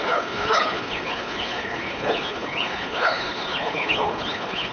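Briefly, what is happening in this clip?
Canada geese honking: short, repeated calls at irregular intervals, some loud and close. The steady rush of river water runs underneath.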